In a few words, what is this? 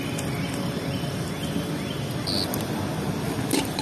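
ambience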